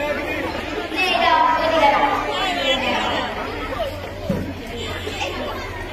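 Speech over the chatter of a large crowd of schoolgirls, several voices overlapping.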